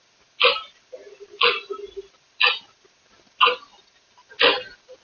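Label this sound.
clock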